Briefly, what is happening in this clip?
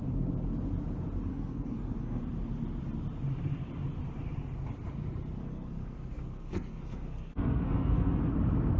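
Road and engine noise heard from inside a moving car, a steady low rumble whose character shifts abruptly several times as the recording cuts between drives.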